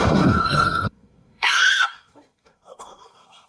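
A steady air horn blast over loud clatter and yelling, cut off about half a second in, followed by a short, shrill scream that rises and falls.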